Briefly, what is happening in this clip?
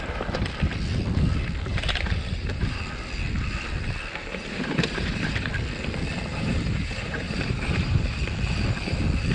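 Mountain bike descending a loose dirt singletrack: wind rushing over the camera microphone and tyre rumble on the dirt, with the chain and bike rattling over roots and rocks.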